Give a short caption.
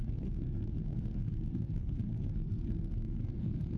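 Steady low rumble of an airliner in flight, its jet engines and rushing air heard inside the passenger cabin.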